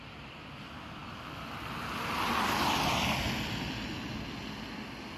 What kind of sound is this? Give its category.
Soundscapes > Urban